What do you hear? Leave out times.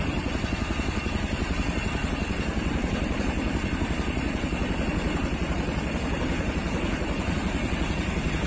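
Boeing CH-47 Chinook tandem-rotor helicopter running close by: a loud, steady rush of rotor and turbine noise with a fine, rapid beat from the blades.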